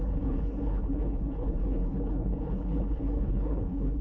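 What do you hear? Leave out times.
Wind rushing over the microphone of a handlebar-mounted camera on a road bike at speed, with the tyres humming on the asphalt; steady.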